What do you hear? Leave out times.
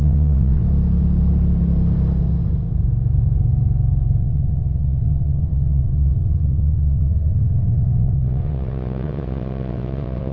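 Side-by-side UTV engine running steadily as the machine drives along a dirt trail, a low rumble with road noise.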